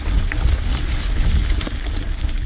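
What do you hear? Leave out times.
Mountain bike being ridden along a dirt trail, heard from a GoPro mounted on the bike or rider: tyres rolling over the ground with scattered clicks and knocks from stones and the bike's parts, under a heavy rumble of wind on the microphone.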